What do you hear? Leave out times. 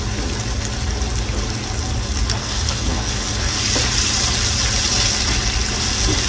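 Vegetable stir fry of zucchini and broccoli sizzling in a frying pan while being stirred with a wooden spoon.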